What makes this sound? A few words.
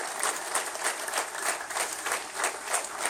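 crowd clapping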